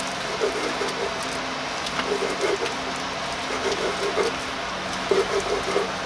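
A kitchen knife slicing through sundae, Korean blood sausage, and knocking on a wooden cutting board in a slow, irregular series of cuts, over a steady hiss.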